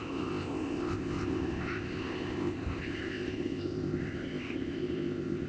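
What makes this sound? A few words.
ATV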